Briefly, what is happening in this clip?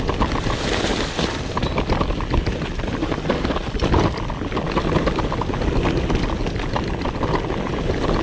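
Mountain bike descending a rough downhill trail: wind rushing over the microphone, tyre noise on dirt and many small knocks and rattles from the bike over bumps.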